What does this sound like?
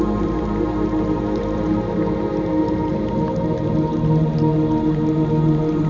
Soundscapes > Other
Meditative Ethno Spa (After Hours Loopable Edit)
Same sound, no effects processing. Just downsampled and made loopable, enjoy!
Calming, Loopable, Nature, Rain, Relaxing, Soothing, Vocal, Water